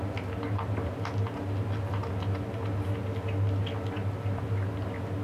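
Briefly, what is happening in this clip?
Kitten chewing on a dead newborn rabbit: scattered small, irregular clicks over a steady low hum.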